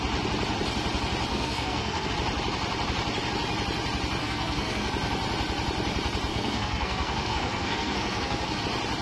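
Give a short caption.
Stationary engine driving a portable band sawmill, running steadily, with the band blade sawing through waru (sea hibiscus) planks fed across the table.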